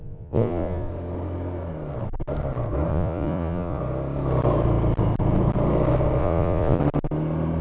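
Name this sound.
motorcycle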